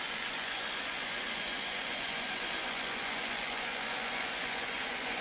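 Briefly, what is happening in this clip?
Large band sawmill running steadily, its blade cutting lengthwise through a timber slab: a loud, even noise with no breaks.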